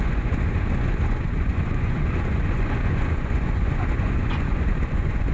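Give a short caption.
Light airplane's piston engine and propeller running steadily, with wind rushing past a camera mounted on the outside of the airframe.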